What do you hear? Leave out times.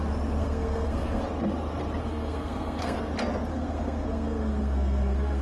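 A CAT excavator's diesel engine and hydraulics working under varying load as it loads a dump truck, the pitch wavering up and down.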